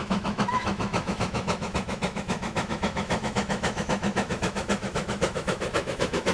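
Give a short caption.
Steam locomotive working hard.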